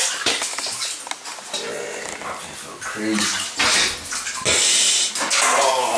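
Water sloshing and splashing in a bathtub of cold water as feet and legs move in it, with a louder splash about four and a half seconds in and a few light knocks against the tub.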